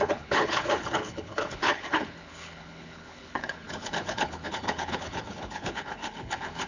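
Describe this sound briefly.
Rusty steel body metal being scraped by hand, popping rust bubbles and flaking paint.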